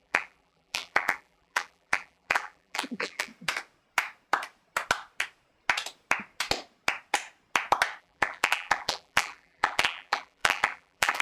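A handful of people clapping their hands, out of step with one another, several claps a second, growing denser and overlapping about seven and a half seconds in.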